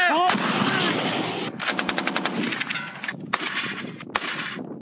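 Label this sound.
gunfire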